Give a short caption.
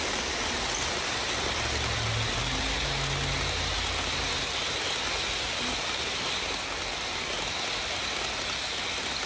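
HO scale model passenger trains rolling along the track: a steady hiss of metal wheels on the rails with a low motor hum underneath.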